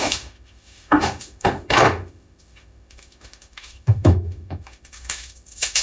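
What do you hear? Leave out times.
Kitchen knife chopping an onion on a cutting board: uneven runs of chops with a couple of short pauses.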